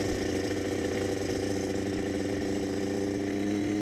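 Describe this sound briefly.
Small orange supermoto-style motorcycle being ridden, heard from the rider's seat.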